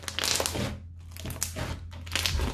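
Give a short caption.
Crunchy slime studded with small beads being squeezed, stretched and folded by hand, giving irregular bursts of crackling and crunching, with a few sharper pops.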